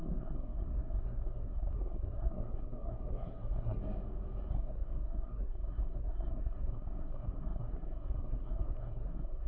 Vidukle, Lithuania. contact mic on window
contact microphones on motel window